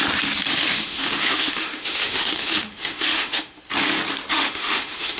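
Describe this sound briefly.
Newspaper rustling and crinkling in irregular bursts as a folded paper liner is pushed and pressed into a dustbin.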